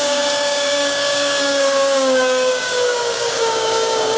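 Hamilton Beach blender's brushed motor running flat out, overvolted to 250 volts from a Variac: a loud high whine over a steady hiss, its pitch sagging about three seconds in. The overvolted motor is straining, 'not happy'.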